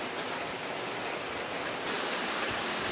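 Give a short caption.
Heavy rain falling, a steady dense hiss.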